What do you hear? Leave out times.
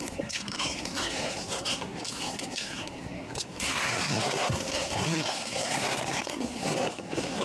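Thick freezer frost being crunched and scraped.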